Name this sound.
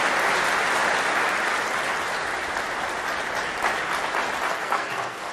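audience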